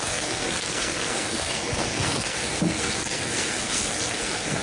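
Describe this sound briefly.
Creamy mushroom and dill sauce simmering in a stainless steel skillet with a faint, steady hiss. A wooden spoon stirring it gives several soft knocks against the pan.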